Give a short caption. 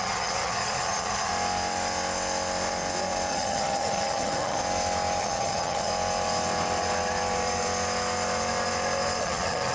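A workshop machine's motor running steadily: a constant whine made of several steady tones, which starts abruptly.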